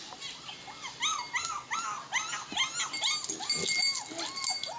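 Small puppies whimpering: a quick run of short whines, each rising and falling in pitch, about three a second, starting about half a second in. A few sharp clicks come in between.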